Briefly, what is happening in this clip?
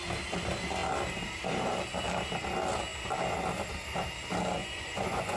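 Corded electric hand mixer running with a steady high whine, its beaters churning thick, sticky peanut butter cookie dough and knocking and scraping against a stainless steel bowl in irregular clatters.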